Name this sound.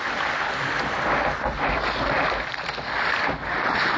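boat hull water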